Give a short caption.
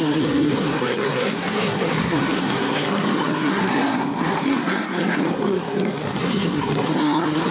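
Steady motor-vehicle engine noise, with voices mixed in.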